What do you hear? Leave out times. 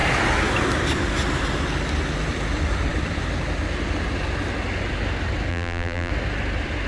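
Ride noise from a moving e-bike.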